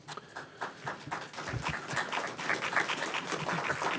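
Audience applauding: a dense patter of many hands clapping that builds up over the few seconds. A single knock, like the microphone being bumped, comes right at the start.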